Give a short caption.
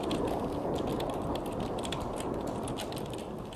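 Continuous typing on computer keyboards, a dense patter of key clicks, over a low murky drone that swells and fades several times.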